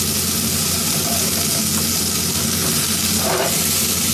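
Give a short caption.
Vegetables sizzling in a non-stick frying pan while a slotted spatula scrapes and turns them.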